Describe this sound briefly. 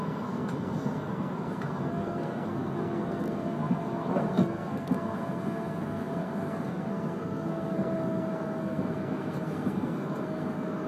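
Cabin running noise of an E3-series Akita Shinkansen Komachi train: a steady rumble of wheels on rail.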